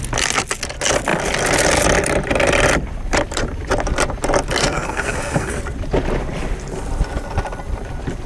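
Boat anchor chain rattling out over the bow for about three seconds as the anchor is dropped, then the anchor rope paying out with only occasional light knocks against a steady low rush of wind and water.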